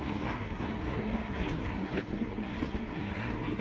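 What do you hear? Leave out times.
Passenger train coach running over jointed track, heard from on board.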